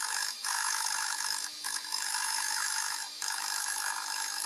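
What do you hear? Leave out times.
Wood lathe running while a narrow turning tool cuts into a wooden handle mounted off-centre, giving a loud, shrill scraping that keeps breaking off and resuming.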